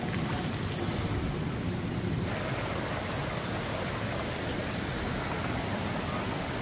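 Steady rush of flowing river water, turning a little hissier about two seconds in.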